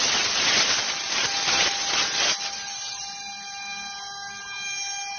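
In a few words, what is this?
air hose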